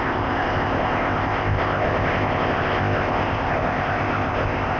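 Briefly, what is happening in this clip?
Steady rush of wind on the microphone and small waves breaking and washing up the sand.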